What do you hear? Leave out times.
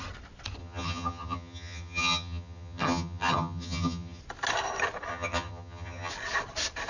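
Scattered workshop handling sounds: light clicks, taps and short scrapes as an aluminium guide bar and sandpaper are set up on a granite slab.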